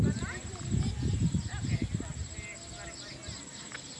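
Wind rumbling on the microphone, stopping about a third of a second in, then faint distant voices of onlookers for about two seconds, over a quiet open-air background with high insect chirping and a steady high whine.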